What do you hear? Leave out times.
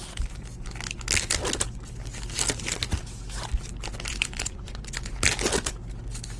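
Trading-card pack wrappers being torn open and crinkled in repeated irregular bursts, with cards handled between them.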